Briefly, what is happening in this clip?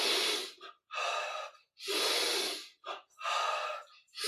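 A man breathing forcefully in and out during a breathing-and-movement exercise.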